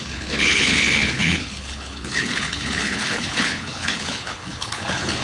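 Battery-powered Trackmaster toy train motor whirring, with a steady high whine that is loudest for about a second and a half near the start. Plastic toy trains click and rattle along plastic track.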